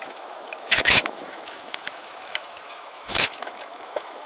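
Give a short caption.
Wood knocking and clunking as a wooden coop door is handled and set against the coop frame: small clicks.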